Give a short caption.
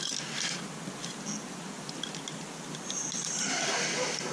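Small clicks and rattles of metal and plastic as a Walbro 255 fuel pump is worked by hand into its hanger bracket.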